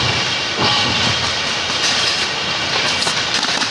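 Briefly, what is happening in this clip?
Steady noise of mattress-factory machinery, with a handheld pneumatic stapler firing repeated sharp clicks as the fabric cover is fastened to the mattress.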